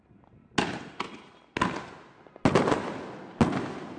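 Aerial fireworks bursting: four loud bangs about a second apart, each trailing off in a long fading tail, with faint small crackles between them.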